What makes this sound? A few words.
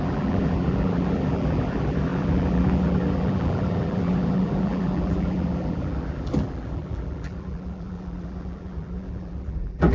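sliding door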